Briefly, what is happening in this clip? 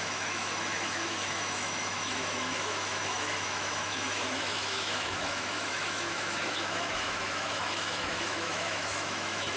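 Henry cylinder vacuum cleaner running steadily with a constant hum.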